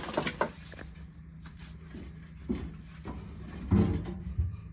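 Scrap wood pieces knocking and clunking against each other and the stainless steel burn chamber as they are loaded into a biochar barrel, a few separate knocks with the loudest about four seconds in.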